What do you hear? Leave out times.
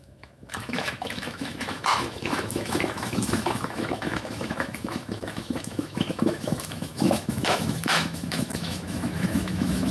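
Whirlpool WFO3P33DLXUK dishwasher starting its wash.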